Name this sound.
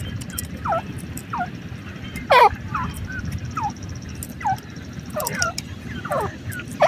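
grey francolin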